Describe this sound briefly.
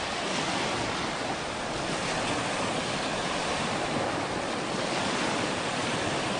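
Small sea waves washing onto the shore.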